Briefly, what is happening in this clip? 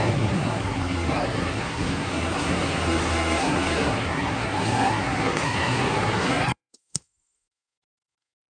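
Roadside street ambience: steady road-traffic noise with a low engine rumble and faint voices in the background.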